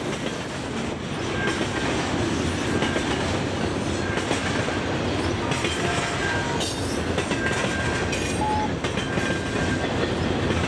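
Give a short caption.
Double-stack intermodal freight train's well cars rolling past: a steady rumble and clickety-clack of steel wheels on the rails.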